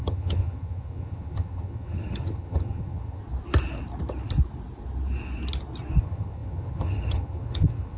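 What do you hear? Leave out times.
Irregular small metallic clicks and scrapes of a dimple pick working the pins inside the keyway of a brass Burg-Wächter Boccia 450 dimple padlock under tension, a pick-and-tension attempt that is near to opening the lock.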